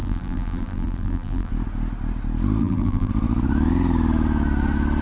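2005 Yamaha FZ1's inline-four engine idling, then picking up about two and a half seconds in as the bike pulls away, its revs rising.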